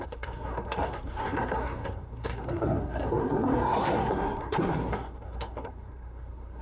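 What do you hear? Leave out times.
Scrap metal being unloaded by hand: irregular clanks, clinks and rattles as metal pieces, wire racks and tubing are handled and tossed onto a scrap pile.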